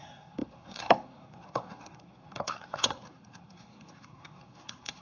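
Hands opening a cardboard trading-card box, pulling at its inner flaps: a scatter of sharp cardboard clicks and taps. The loudest is about a second in, with more clustered near the end.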